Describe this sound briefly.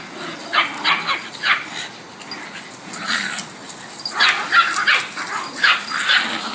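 Dogs barking and yipping in short, irregular bursts during a play chase, with brief lulls between volleys.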